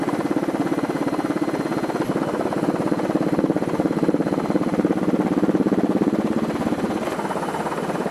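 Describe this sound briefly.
Steady helicopter engine and rotor drone, heard from inside the aircraft, with a low hum whose pitch changes a few times.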